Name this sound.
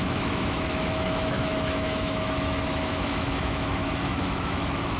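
combine harvester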